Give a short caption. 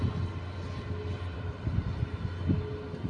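Hitachi hydraulic excavator's diesel engine running steadily under working load, with irregular clanks and scraping as the bucket digs and dumps soil.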